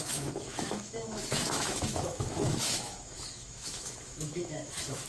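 Footsteps crunching and knocking over plaster and wood debris on a littered floor: a run of irregular clicks and knocks in the first half, with faint low voices.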